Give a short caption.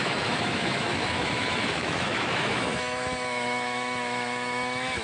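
Stihl chainsaw ripping a log lengthwise at full throttle.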